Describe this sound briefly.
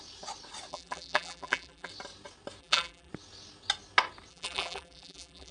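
A plastic spoon and small cups tapping and scraping against a plastic box as spices and ground ingredients are tipped into it: scattered, irregular clicks and knocks.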